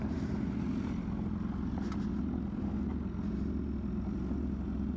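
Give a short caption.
BMW S1000RR's inline-four engine running steadily under way.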